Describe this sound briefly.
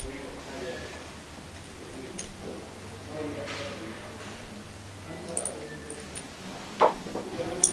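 Small metal clicks and clinks of hand tools and small screws being worked out of the aluminum retaining ring over the pump's oil seal.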